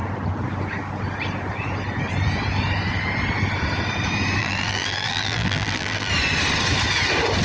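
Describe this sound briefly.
Arrma Mojave 6S RC truck's brushless motor and drivetrain whining as it accelerates hard in a drag run.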